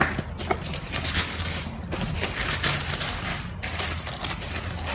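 White tissue paper rustling and crinkling in repeated bursts as hands unfold it inside a cardboard gift box.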